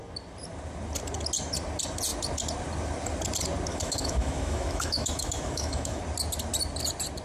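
Mice squeaking: clusters of short, very high-pitched squeaks, starting about half a second in and going on until near the end, over a low steady hum.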